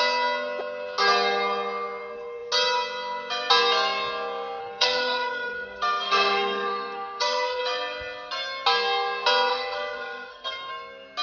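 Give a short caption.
Fully hand-rung church bells, post-war castings by Giacomo Crespi of Crema, swinging full circle (a distesa) so that their clappers strike in quick, overlapping succession, each stroke ringing on as it fades.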